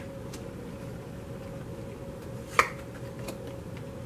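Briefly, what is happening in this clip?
Tarot cards being dealt one at a time onto a cloth-covered table.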